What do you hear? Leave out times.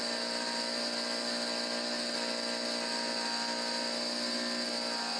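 Bourke engine, an opposed-twin two-stroke, running at a steady high speed with an even, unchanging pitch, heard as played-back footage through a TV's speaker.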